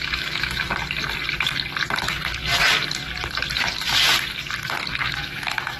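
Sugarcane juice running from a brass tap into a plastic tub of froth: a faint trickle with small drips and pops, and two brief louder swishes partway through.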